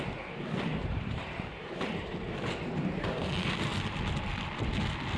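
Three-wheel inline skate wheels rolling over road asphalt: a steady gritty rumble with wind noise on the action-camera microphone, scattered small clicks, and a sharp click about four and a half seconds in.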